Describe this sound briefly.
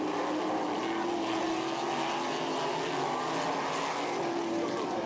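Several sprint cars' V8 engines racing around a dirt oval, running at full throttle, with several engine notes overlapping and rising and falling in pitch as the cars pass and go through the turns.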